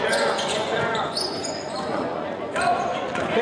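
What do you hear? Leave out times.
A basketball being dribbled on a hardwood gym floor during play, with the voices of players and spectators calling out, all echoing in a large gymnasium.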